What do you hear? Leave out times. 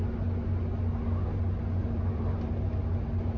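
Volvo B7TL double-decker bus's six-cylinder diesel engine thrashing hard under load at road speed, heard from inside the bus, with tyre and road noise.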